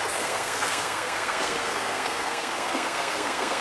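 Steady rushing of a clear spring creek's flowing water, an even wash with no distinct splashes.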